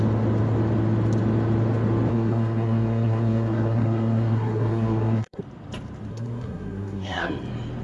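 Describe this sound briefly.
Steady drone of a car cruising at highway speed, heard from inside the cabin: engine and tyre noise with a low, even hum.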